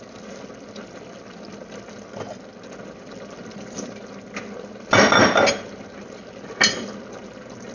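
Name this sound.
pot lid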